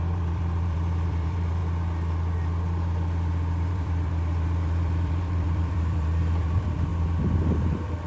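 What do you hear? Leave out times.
Komatsu D53P crawler bulldozer's diesel engine running steadily under load while it pushes earth with its blade, a constant low drone.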